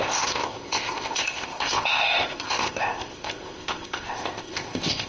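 Irregular small clicks, ticks and a brief scrape of plastic and metal parts being handled and pried inside a Harman Kardon ST7 linear tracking turntable's tonearm mechanism.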